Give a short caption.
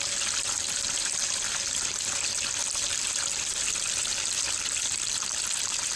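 Toilet tank refilling under 20 psi: the Fluidmaster fill valve runs with a steady hiss while its refill tube trickles water into a nearly full plastic gallon jug.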